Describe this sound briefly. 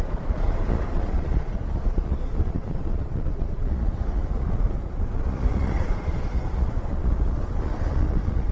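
Steady wind rushing and buffeting over the microphone of a moving Hero Xpulse 200 4V motorcycle, with engine and road noise underneath.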